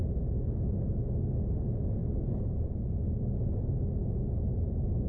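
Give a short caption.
Inside a Scania K310UB bus cruising at motorway speed: a steady rumble from its 8.9-litre five-cylinder Scania DC9 diesel and the road.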